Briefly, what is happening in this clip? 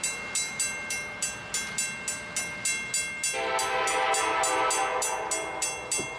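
Grade-crossing warning bells ring rapidly and evenly throughout.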